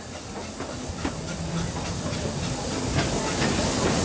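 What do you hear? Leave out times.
Narrow-gauge steam locomotive's whistle sounding two long steady blasts, the first cut with a short extra toot, sounded for a whistle board.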